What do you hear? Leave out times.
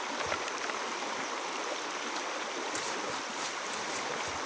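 Shallow river rushing steadily over stones.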